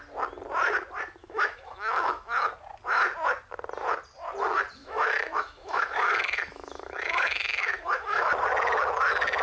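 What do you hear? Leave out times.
A chorus of green water frogs calling in a pond: many overlapping, rapidly pulsed croaks.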